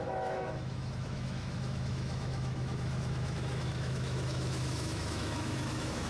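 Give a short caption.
BNSF diesel freight locomotives running as the train approaches, a steady low drone that grows louder.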